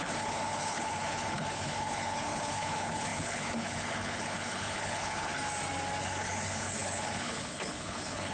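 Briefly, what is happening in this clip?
Komatsu PC200-8 excavator's diesel engine running under load as the machine works its bucket and track.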